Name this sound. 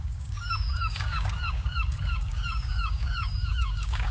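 water lapping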